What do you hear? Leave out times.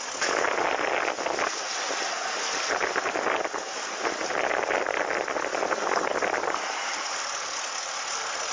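Small motorboat under way: a steady rush of water and motor noise that grows gradually louder.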